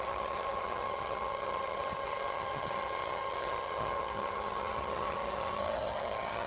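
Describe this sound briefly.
Motorcycle engine running at road speed, heard from beside the rear wheel with wind buffeting and tyre noise.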